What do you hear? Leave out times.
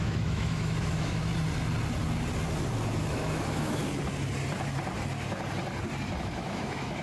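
Passenger train passing close at speed: a steady rumble of carriage wheels on the rails.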